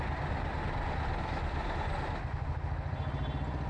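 Royal Enfield 350 Bullet's single-cylinder engine running at low speed, a steady low pulsing, with the engines of trucks close alongside.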